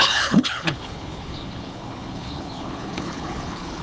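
Plastic washer-fluid reservoir filler cap being pulled open by hand: a brief scraping rustle with a couple of small knocks, under a second long, then steady background noise.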